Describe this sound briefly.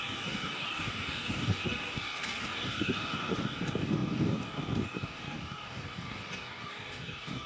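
Electric pipe threading machine running with a steady motor whine.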